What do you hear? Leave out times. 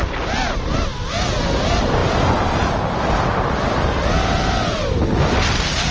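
FPV racing quadcopter's four T-Motor F40 2400KV brushless motors spinning 5-inch tri-blade propellers, their whine rising and falling quickly with the throttle. A steady low rumble of wind over the onboard camera's microphone runs underneath.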